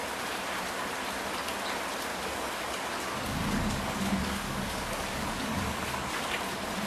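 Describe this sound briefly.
Steady rain falling on a tiled roof.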